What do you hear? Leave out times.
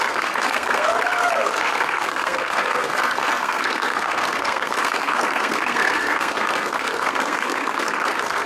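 Audience applauding steadily throughout, with a few voices calling out over the clapping.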